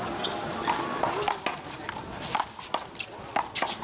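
Sharp slaps of a small rubber handball, struck by hand, hitting the concrete wall and bouncing on the concrete court, about eight irregular smacks.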